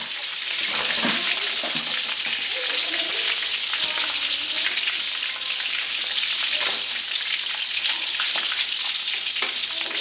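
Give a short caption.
Fish frying in hot oil in a steel wok: a steady sizzle.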